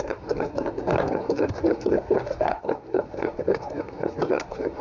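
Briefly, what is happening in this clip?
Close-up biting and chewing of soaked clay pot: a dense run of quick, crisp crunches.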